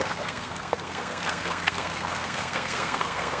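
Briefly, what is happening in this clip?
Bow wave of a passing tanker rushing and splashing against the hull, over a steady low hum from the ship. A few brief sharp ticks stand out.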